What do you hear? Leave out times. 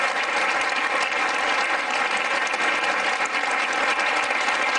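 Audience applauding: steady, sustained clapping from a seated crowd and the people on stage.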